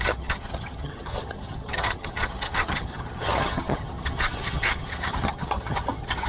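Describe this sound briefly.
Knife chopping fish into small pieces on a plastic cutting board: irregular sharp taps of the blade on the board, over a steady low hum.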